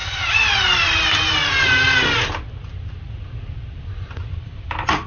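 Porter-Cable 20V cordless drill driving a screw into a blind mounting bracket: the motor whines with its pitch falling steadily as the screw loads it, then stops about two and a half seconds in. A short sharp click near the end.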